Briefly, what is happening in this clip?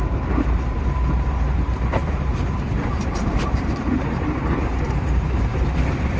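JR West 221 series electric train running along the track, heard from the driver's cab: steady running noise with a thin whine and occasional wheel clicks over rail joints.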